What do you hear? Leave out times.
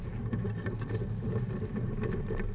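Wind buffeting a camera microphone: a loud, steady low rumble.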